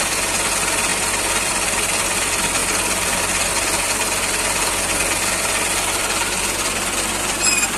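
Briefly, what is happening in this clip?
Diesel engine of a JCB 3DX backhoe loader running steadily.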